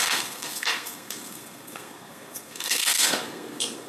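Foil wrappers crinkling in a few short bursts as Hershey's Kisses are unwrapped by hand, the loudest burst about three seconds in.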